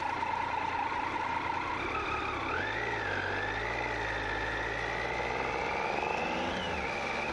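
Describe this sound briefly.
Triumph Tiger 800XC's inline three-cylinder engine under way, over rushing wind.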